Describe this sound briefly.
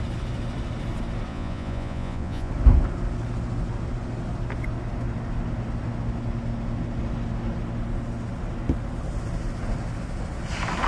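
Steady low hum of construction-site machinery, the noise the angler likens to cement being poured into a big barrel.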